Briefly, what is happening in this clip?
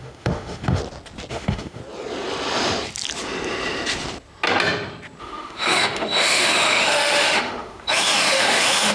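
Power drill turning the screw of a scissor jack to lift a car body.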